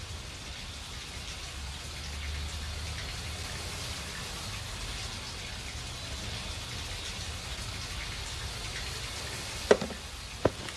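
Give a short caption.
Steady rain falling, with a few sharp clicks.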